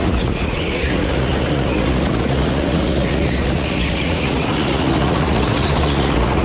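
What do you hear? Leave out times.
Sodi rental kart's engine running continuously at speed around an indoor track, heard from on board.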